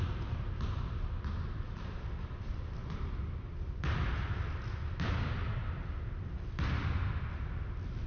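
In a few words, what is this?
basketball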